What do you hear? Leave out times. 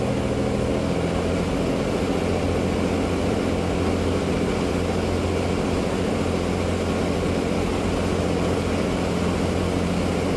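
A ferry's engine running steadily under way, over the rush of its churning wake and wind on the water.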